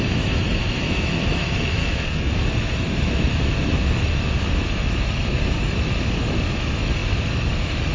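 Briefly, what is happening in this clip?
Motorcycle riding at speed on an open road: steady wind rush and road noise over the engine's drone.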